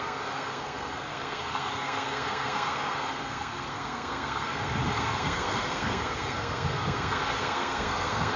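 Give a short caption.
Case IH Quadtrac 620 tracked tractor's diesel engine running under load as it pulls a Horsch Tiger disc cultivator through the soil, a steady drone of engine and working discs.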